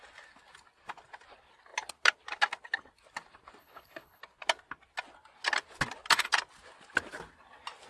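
Scattered sharp metallic clicks and clinks in short clusters: a washer, axle nut and wrench being fitted and tightened on a bicycle's rear axle.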